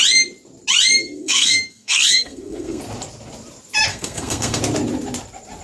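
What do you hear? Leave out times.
Domestic pigeons cooing almost without pause, with two bursts of wing flapping as a pigeon takes off. Rose-ringed parakeets give loud, shrill calls over it.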